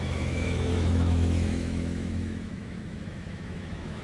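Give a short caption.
Motor vehicles driving past.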